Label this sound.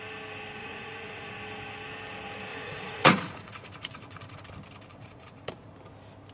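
air pistol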